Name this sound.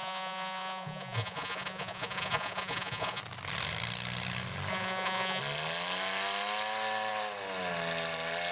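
car engine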